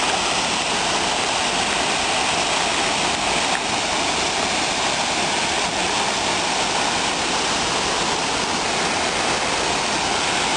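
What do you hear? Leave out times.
Waterfall and creek cascades rushing steadily.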